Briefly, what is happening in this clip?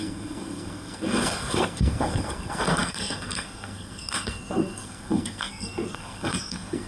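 Plastic model truck parts being handled and pressed together: scattered light clicks and taps.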